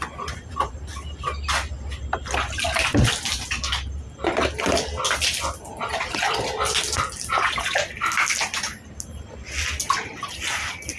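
Milk poured from a carton into a mug of coffee, a liquid pour in several uneven spurts, with a single knock about two and a half seconds in.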